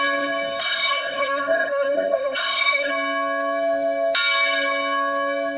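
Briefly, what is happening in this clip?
Swinging church bells ringing together, heard close up from inside the belfry.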